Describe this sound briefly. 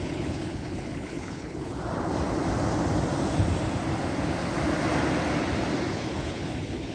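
Baltic Sea surf breaking on the shore.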